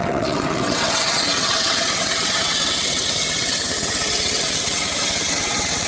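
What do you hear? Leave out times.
Homemade circular saw bench ripping a dry acacia log lengthwise, the blade running loud and steady through the wood.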